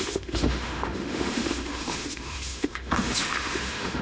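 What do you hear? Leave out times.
Gym chalk crushed and crumbled between bare hands: a dusty crunching that swells with each squeeze, with a few sharp crackles as pieces snap.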